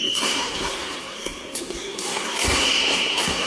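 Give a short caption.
Badminton rally: sharp racket strokes on the shuttlecock.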